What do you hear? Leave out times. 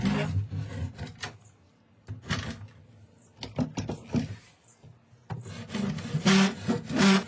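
Wooden door's bottom edge scraping across ceramic floor tiles as the door is swung back and forth, several rough scrapes, the loudest ones with a squeal: the door rubs the floor.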